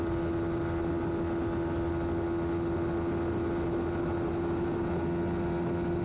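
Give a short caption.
Yamaha YZF-R125 single-cylinder engine held at high revs in top gear near its top speed: a loud, steady drone whose pitch barely changes.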